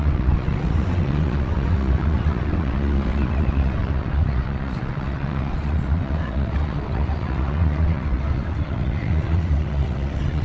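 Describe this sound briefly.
Night street ambience.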